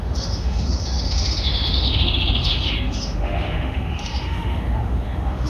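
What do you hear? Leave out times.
Small birds singing.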